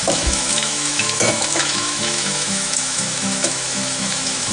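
Onion pakoras deep-frying in hot oil in a stainless steel pan, a steady sizzle and crackle, while a slotted metal spoon stirs and turns them, with a few sharp clicks. The oil is still bubbling hard, the sign that the pakoras are not yet cooked through.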